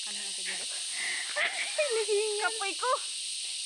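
People talking over a steady high-pitched hiss that runs underneath throughout.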